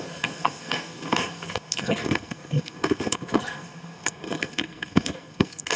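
Light, irregular clicks and taps of a wire switch puller gripping and pulling Kailh low-profile Choc key switches out of the Dirtywave M8's hot-swap sockets, with switches knocking against the case.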